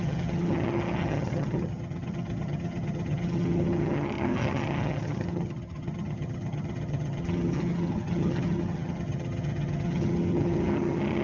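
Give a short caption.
2014 Victory Cross Country's 106 cubic-inch V-twin running through de-baffled stock exhaust pipes.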